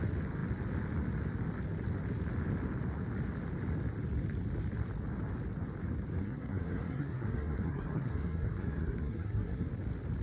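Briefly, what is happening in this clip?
Motorcycle ridden at highway speed in sixth gear, its engine running steadily under heavy wind rushing over the phone's microphone.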